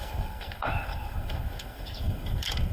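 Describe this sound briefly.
Bolt and metal AICS-pattern magazine of a bolt-action rifle being worked to clear a feed problem.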